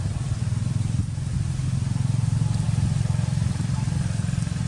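An engine running steadily with a deep, rapidly pulsing rumble.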